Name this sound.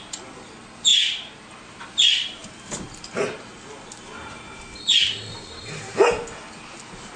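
dog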